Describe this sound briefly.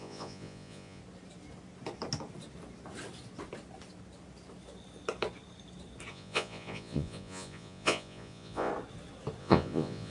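Scattered light taps and clicks of hands and utensils at work during baklava making.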